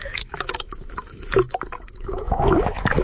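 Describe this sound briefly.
Sea water splashing, sloshing and gurgling around a waterproof camera's microphone as it dips through the surface.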